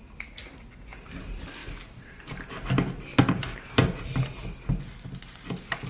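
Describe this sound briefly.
Close-up eating of soy sauce marinated salmon: wet chewing and lip smacks with scattered small clicks of utensils on dishes.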